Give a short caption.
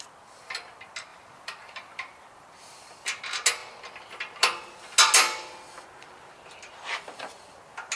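Clicks, knocks and rattles of a walk-behind string trimmer's metal tube handle and its bolts and knobs being fitted by hand.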